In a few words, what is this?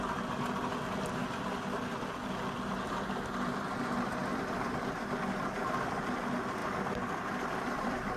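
rain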